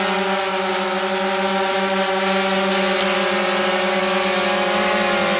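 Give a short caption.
Quadcopter drone hovering, its propellers giving a steady buzzing hum whose pitch wavers slightly.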